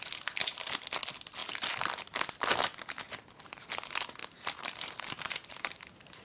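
Foil wrapper of a Star Wars Force Attax trading-card booster pack crinkling and tearing as it is ripped open by hand, with a continuous run of sharp crackles.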